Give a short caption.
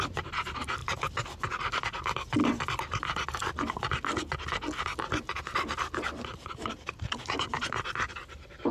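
A dog panting while it chews and smacks on a piece of bread, with many sharp chewing clicks.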